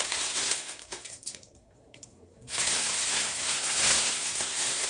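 Clear cellophane gift-basket wrap crinkling and crackling as it is handled and pulled open by hand, with a quieter lull of about a second in the middle.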